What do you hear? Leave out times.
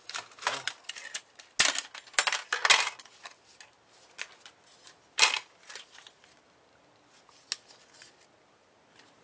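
Clicks, clatters and scrapes of a laptop's slim optical drive being taken apart by hand: the thin sheet-metal casing and plastic parts are handled and pried, with a screwdriver working against metal.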